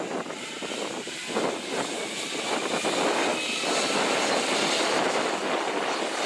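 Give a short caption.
Boeing 767 twin-jet airliner taxiing.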